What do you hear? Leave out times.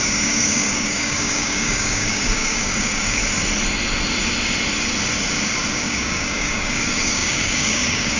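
Compressed air hissing from a gravity-feed paint spray gun as paint is sprayed onto a car panel in steady passes.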